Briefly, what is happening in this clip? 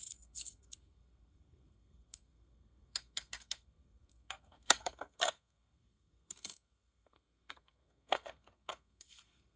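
Mini Dubble Bubble gumball machine being worked by hand: clicks and rattles from the dispensing knob turning and gumballs dropping out. They come in several short bursts.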